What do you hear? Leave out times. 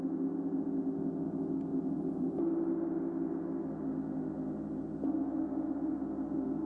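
Ambient drone of sustained, layered ringing tones, steady and loud, whose blend of pitches shifts several times.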